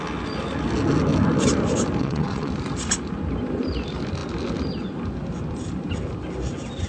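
Small electric RC rock crawler working over rocks: a low steady running noise from its motor and drivetrain, swelling about a second in, with a couple of sharp clicks of hard parts on stone around one and a half and three seconds in.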